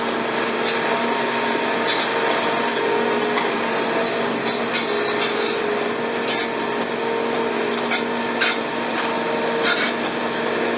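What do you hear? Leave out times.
Caterpillar excavator engine running steadily, a constant drone.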